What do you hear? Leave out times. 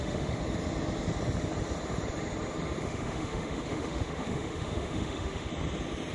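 John Deere S790 combine running while harvesting soybeans: a steady machine drone with a few held tones and a hiss.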